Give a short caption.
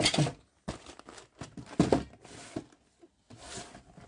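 Cardboard boxes of water-filter cartridges being set down and slid into place in a drawer: irregular knocks, scrapes and rustles of cardboard.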